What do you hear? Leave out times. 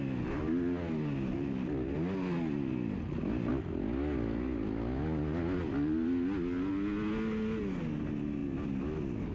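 Dirt bike engine ridden hard.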